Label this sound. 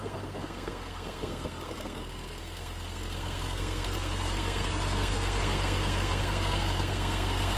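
car engine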